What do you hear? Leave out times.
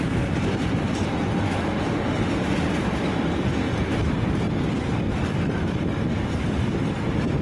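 Container wagons of an intermodal freight train rolling past: a steady rumble of wheels on the rails.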